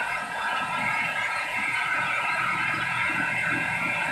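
Richpeace fully automatic template sewing machine running, its sewing head stitching quilting lines through a down-jacket panel: a steady, unbroken machine sound.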